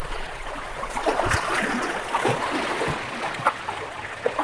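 Small bay waves lapping and splashing against a rocky shoreline, with scattered small splashes, loudest at the start and fading steadily.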